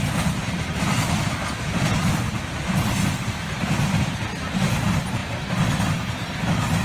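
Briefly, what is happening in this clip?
Loaded coal cars of a freight train rolling past at track speed: a steady low rumble of steel wheels on rail with frequent clicks and clanks from the cars.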